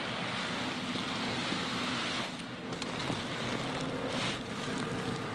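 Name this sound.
pouring grain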